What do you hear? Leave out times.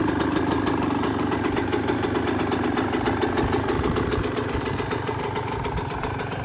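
The 125 cc single-cylinder two-stroke engine of a 1998 Yamaha YZ125 dirt bike running steadily at idle on its new piston and rings.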